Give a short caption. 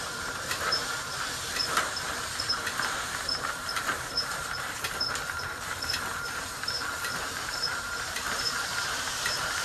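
JR 103 series motor-driven destination roll sign winding its film continuously through the destinations.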